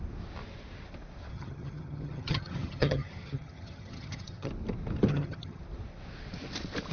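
Wind buffeting the microphone in a steady low rumble, with scattered short knocks and handling clatter, the loudest about three seconds in and again a little after five seconds.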